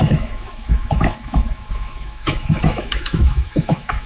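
Typing on a computer keyboard: a run of irregularly spaced keystroke clicks.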